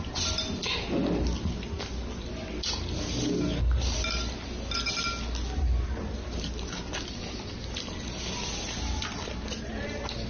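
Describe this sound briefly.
Hand mixing watery soaked rice (panta bhaat) in a bowl.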